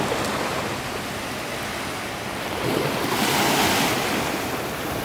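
Small waves lapping and washing up onto a sandy beach, one wash swelling louder about two and a half to three and a half seconds in, with some wind on the microphone.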